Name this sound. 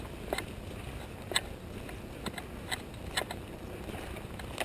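footsteps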